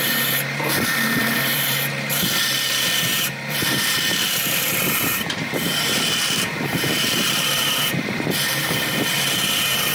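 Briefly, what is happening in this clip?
A hand-held gouge cutting a redwood blank spinning on a wood lathe: a loud hiss of shavings being peeled off, broken by short gaps.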